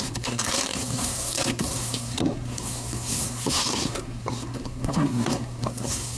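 Cardboard box being opened by hand: scattered rustles, scrapes and light knocks as the flaps are worked loose and lifted, with one sharper knock about two seconds in. A faint steady low hum sits underneath.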